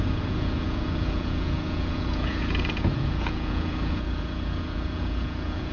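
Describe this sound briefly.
An engine running steadily at constant speed, a low, even drone with a fixed hum.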